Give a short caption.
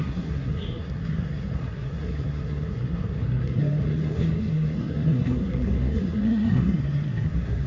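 A steady low rumble.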